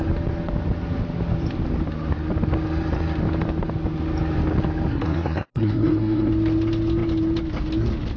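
Off-road vehicle's engine running under load on a rough dirt track, with knocks and rattles from the bumpy ground. The sound cuts out abruptly about halfway through, and afterwards the engine note wavers up and down.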